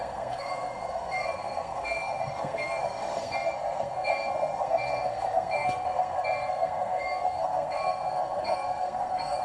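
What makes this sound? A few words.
model train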